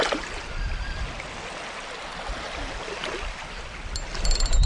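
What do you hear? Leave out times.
Water lapping at the shoreline.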